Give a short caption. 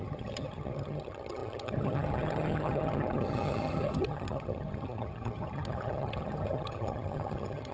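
Scuba regulator exhalations heard underwater.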